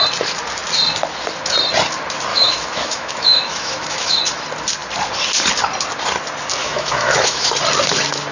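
Two dogs play-fighting: short dog vocalisations and scuffling, with claws clicking and scraping on concrete, busiest in the second half. A high chirp repeats about six times, evenly spaced, in the first half.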